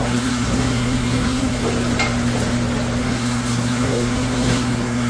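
Aquarium equipment running: a low steady hum from air pumps and filters under a constant fizzing hiss of bubbling water from air stones, with a couple of faint light clicks.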